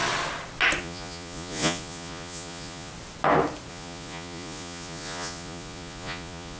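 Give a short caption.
Metal coffee tin and utensils handled on a countertop.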